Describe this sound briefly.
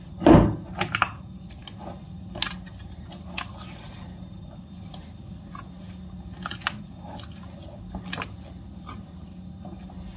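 Kitchen handling sounds from donut preparation: scattered light clicks and knocks over a faint steady low hum.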